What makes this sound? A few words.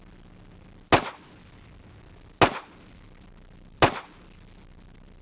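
pistol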